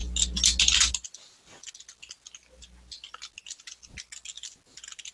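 Computer keyboard being typed on: a quick run of faint key clicks in the first second, then sparse, very faint keystrokes.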